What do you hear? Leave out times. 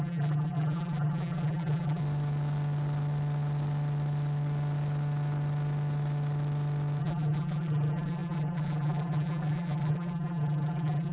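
Cessna 185 amphibian's six-cylinder engine and propeller at takeoff power through lift-off and climb-out, heard from inside the cabin as a loud, steady drone with a constant low pitch.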